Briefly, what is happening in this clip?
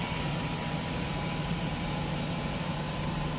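Steady low drone of a heavy vehicle's engine with road noise, heard from inside its cab while it drives along.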